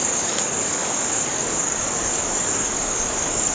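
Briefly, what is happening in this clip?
Steady chorus of insects: a continuous high-pitched shrill drone with no breaks, over faint background hiss.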